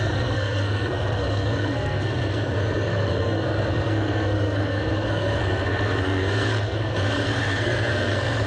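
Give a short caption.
Big-block dirt modified's V8 engine running hard at racing speed, heard from the in-car camera as a loud, steady drone with only slight rises and dips.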